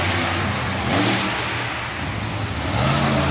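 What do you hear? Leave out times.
Monster truck engine revving hard, its pitch climbing and dropping again and again as the truck is driven and wheelied around the arena floor.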